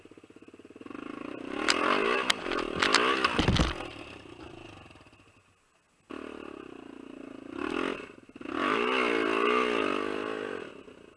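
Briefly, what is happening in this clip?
Honda XR250R dirt bike's single-cylinder four-stroke engine revving hard in uneven bursts while the bike is stuck in brush and mud, with clattering knocks.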